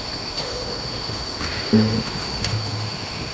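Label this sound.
cricket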